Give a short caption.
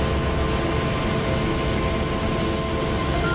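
Ship's engine-room machinery running: a loud, steady drone with a deep rumble and several constant hum tones over it.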